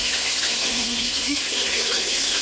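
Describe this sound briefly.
Seasoned chicken pieces browning in hot oil.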